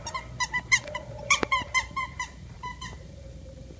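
A small dog chewing a squeaky toy: quick, regular high squeaks, about four or five a second, that stop about three seconds in, with a couple of sharp clicks among them.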